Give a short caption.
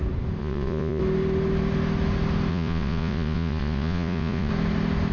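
Motorcycle riding at a steady speed on a gravel road: the engine holds an even hum over a continuous low rumble.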